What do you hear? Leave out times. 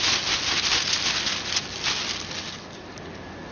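Steady, loud, deep mechanical rumble with a constant hum, like a kitchen machine or fan running.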